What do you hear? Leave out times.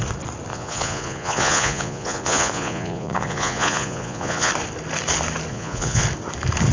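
Footsteps crunching irregularly through dry leaves and twigs on a forest floor.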